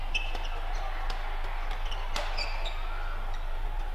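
Badminton rally: rackets striking the shuttlecock in quick exchanges, a series of sharp cracks with the loudest a little past halfway, along with short high squeaks of players' shoes on the court floor.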